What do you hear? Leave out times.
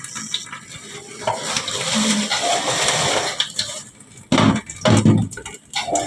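Tap water running into a stainless-steel sink and splashing as things are rinsed under it by hand, the flow sound rising and falling. A few knocks come through it.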